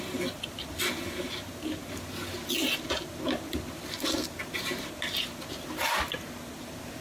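Stir stick scraping and smearing JB Weld steel-reinforced epoxy on a small mixing pad: faint, irregular scratchy strokes, the loudest about six seconds in.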